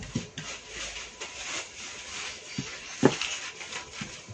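Plastic wrapping rustling and light knocks as a glass blender jar and its packaging are handled on a glass counter, with one sharper knock a little past three seconds in.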